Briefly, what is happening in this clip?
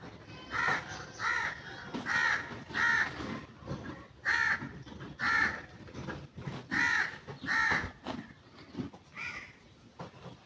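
A bird calling over and over outside, about eighteen short calls in loose runs of two to four with brief pauses between.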